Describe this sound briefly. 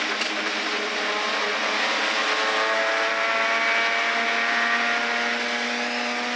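Lamborghini LM002's 5.2-litre Countach V12 with six Weber carburettors, running under load.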